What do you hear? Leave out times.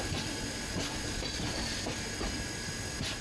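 A moving express train's wheels running on the rails.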